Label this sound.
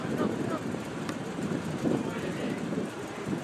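voices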